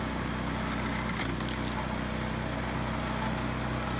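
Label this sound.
log splitter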